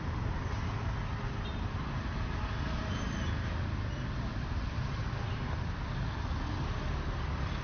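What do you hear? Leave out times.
Steady city street noise: motor traffic running with a constant low rumble, and faint voices now and then.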